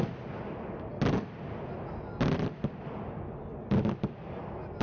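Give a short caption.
Daytime fireworks.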